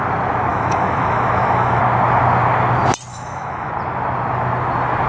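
A Srixon Z545 driver striking a golf ball off the tee about three seconds in: one sharp crack, on a shot that breaks the tee. A steady hiss of outdoor background noise runs under it.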